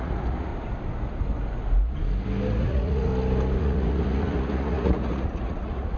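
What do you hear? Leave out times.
Wind rushing and buffeting over a shirt-pocket camera's microphone on a moving electric bike.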